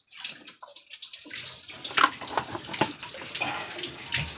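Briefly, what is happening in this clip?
Cooking oil heating in a steel pan on a gas stove, faintly crackling and popping.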